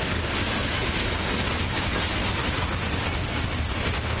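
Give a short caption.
Freight train tank cars and covered hoppers rolling past close by: a steady rumble of steel wheels on the rails with a rapid clatter of wheels over the rail joints.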